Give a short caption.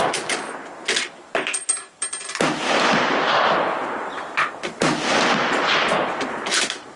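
Rifle gunfire on a range, including a Japanese Type 99 Arisaka bolt-action rifle firing 7.7 mm rounds from a bench rest.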